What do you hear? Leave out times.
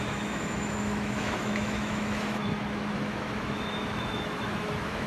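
Steady din of a city construction site: machinery and traffic noise with a low, steady hum.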